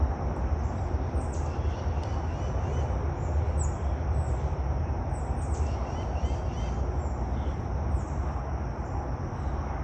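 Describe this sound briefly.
Outdoor ambience: birds chirping and calling in short notes over a steady high-pitched buzz and a steady low rumble.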